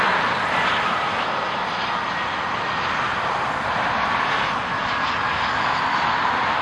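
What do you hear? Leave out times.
Jet airliner engines running: a steady, loud rush of jet noise.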